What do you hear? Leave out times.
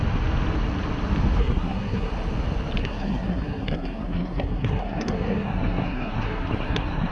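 Wind buffeting the microphone and the rush of a mountain bike's knobby tyres on asphalt as it descends a road.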